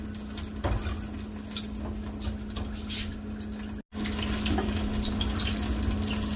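Mirchi bajji, batter-coated green chillies, frying in hot oil in a wok: a steady sizzle with scattered crackles. It breaks off briefly about four seconds in and comes back louder and busier.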